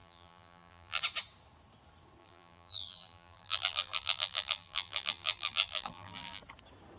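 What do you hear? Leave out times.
White-tailed Jays calling.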